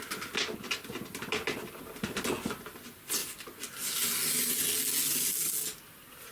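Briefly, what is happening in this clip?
Painting gear being cleared from a wooden worktable: scattered knocks and clicks of a palette, bulldog clips and brushes being picked up and put down.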